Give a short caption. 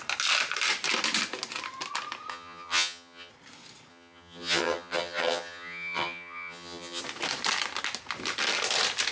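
Crinkling and tearing of peel-off lids being pulled off plastic ricotta tubs, with irregular clicks and taps of the plastic tubs against a food processor's plastic bowl.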